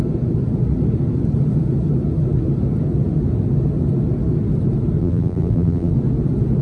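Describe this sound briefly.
Steady cabin noise of an Airbus A330-300 airliner in flight: a constant low rumble of engines and rushing airflow.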